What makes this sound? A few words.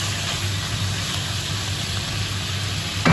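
frying meat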